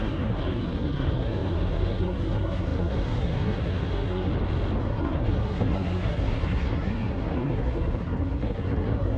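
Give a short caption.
Honda CG 125's single-cylinder four-stroke engine running steadily under way, with wind noise on the microphone.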